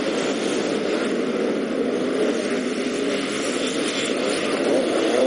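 A pack of enduro dirt bikes accelerating off the start line together, many engines revving at once in one dense, steady sound that grows a little louder near the end.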